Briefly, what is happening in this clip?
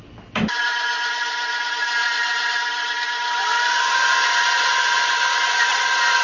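Benchtop oscillating spindle sander running with a steady hum and whine, used to sand cigar-rest grooves into the rim of a log ashtray.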